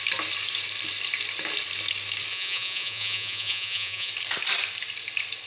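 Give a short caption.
Chopped onion frying in hot oil in a pot and stirred with a wooden spatula.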